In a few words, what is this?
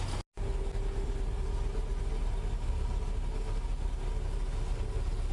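car engine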